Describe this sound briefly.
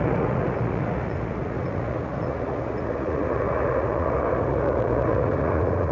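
Airbus A320-214's twin CFM56-5B turbofans at takeoff power, a loud steady jet roar with a thin whine on top. The higher part of the roar slowly fades as the airliner climbs away.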